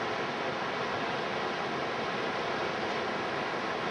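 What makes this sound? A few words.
river rapids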